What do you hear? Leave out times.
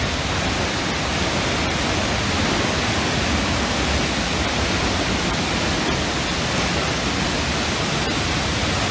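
Steady rushing noise of a waterfall's falling water.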